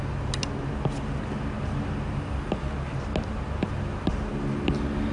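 Stylus tapping on an iPad's glass screen: about seven sharp, irregular ticks over a faint low steady hum.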